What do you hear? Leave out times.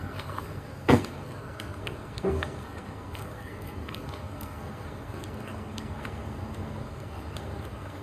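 Roti prata being torn by hand and chewed up close.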